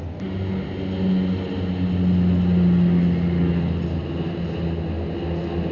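Kawasaki Z1000's inline-four engine running at a distance, its note swelling to its loudest about halfway through and then easing back.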